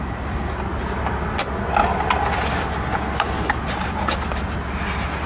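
A few sharp, short plastic clicks and taps, two of them louder, as a plastic trim piece is pressed onto the hard plastic back cover of a car's centre-console armrest, over a steady low hum.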